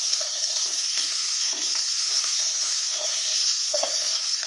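Steady sizzling in a non-stick pan of oil-fried onion, peanuts and potato as soaked flattened rice (poha) is tipped in and stirred, with a few faint scrapes.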